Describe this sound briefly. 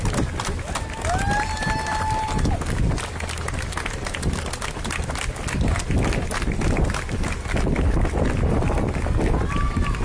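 Running footsteps of a pack of runners on a tarmac track, including the camera wearer's own footfalls, as a dense patter of short ticks.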